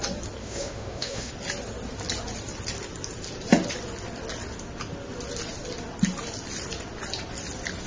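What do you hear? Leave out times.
Eating rice by hand from a stainless steel plate: fingers squishing and mashing the rice against the steel, with chewing and lip-smacking mouth sounds. The sound is a steady run of small wet clicks.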